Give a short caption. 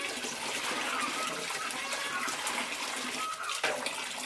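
Running water.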